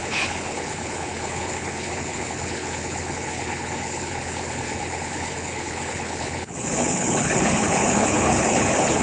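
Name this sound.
hose spray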